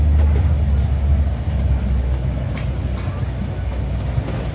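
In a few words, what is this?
deep frying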